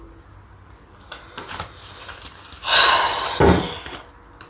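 A deck of tarot cards being handled: a few light clicks, then a rustle of cards about three seconds in, with one sharp knock, the loudest sound, as the deck is knocked on the table.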